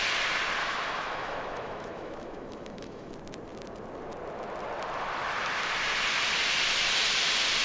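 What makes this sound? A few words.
noise sweep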